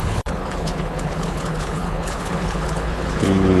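Steady low rumble of a motor vehicle engine running nearby, with faint rustling clicks. About three and a half seconds in, a louder engine hum with a steady, slightly falling pitch sets in.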